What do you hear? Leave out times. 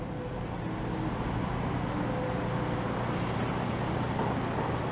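City road traffic with cars passing close, a steady noise that grows louder.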